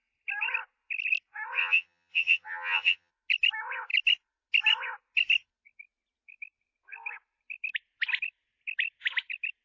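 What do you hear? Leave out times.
Common quail calling.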